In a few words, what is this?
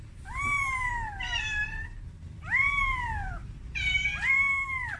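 kitten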